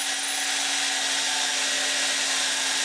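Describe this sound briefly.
Power drill boring a rivet hole through two clamped pieces of thin metal.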